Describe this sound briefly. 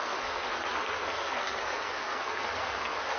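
Rain falling on a perspex shed roof: a steady, dense patter of drops on the plastic sheet, with now and then a sharper single drop standing out.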